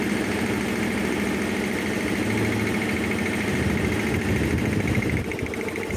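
10 HP electric air compressor running smoothly with no knocking, now that its check valve washer has been replaced. Near the end the motor cuts out at the pressure switch and a hiss of released air starts.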